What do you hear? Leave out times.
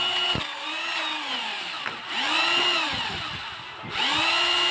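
Corded electric drill with a Forstner-type bit boring a round hinge-cup hole in laminated plywood.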